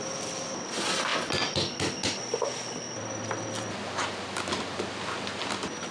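Bakery kitchen work sounds: a quick run of sharp knocks and clatters between about one and two and a half seconds in, then lighter scattered clicks, over a steady hum and a thin high whine of kitchen equipment.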